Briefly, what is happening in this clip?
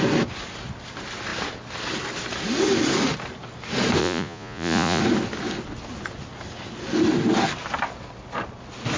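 A large fabric drawstring bag being tugged and dragged out of a sailboat's cockpit locker: irregular rustling and scraping of cloth against the locker walls, with dull knocks as it shifts.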